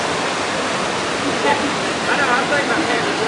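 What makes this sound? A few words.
waterfall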